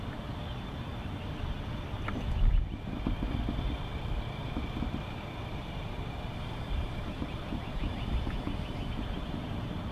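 Outdoor noise of wind rumbling on the microphone, with a louder surge about two seconds in, over a steady high-pitched mechanical hum.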